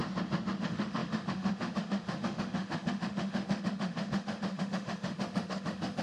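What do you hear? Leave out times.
GWR Manor-class two-cylinder 4-6-0 steam locomotive working a passenger train under steam, its exhaust beating in a rapid, even rhythm as it approaches.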